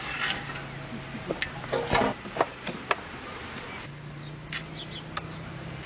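Handling of a large metal cooking pot and metal serving tray as a whole roast lamb is lifted out: scattered clicks and knocks, thickest from about one and a half to three seconds in.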